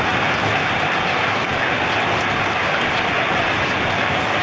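Loud, steady rushing noise of a violent storm: an even hiss of wind and driving rain with no let-up and no distinct strokes.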